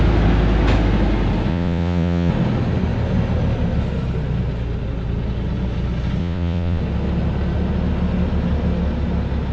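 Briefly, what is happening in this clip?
Thaco Forland FC950 4WD truck's diesel engine running as the truck crawls along a rutted dirt track, its pitch rising and falling with the throttle.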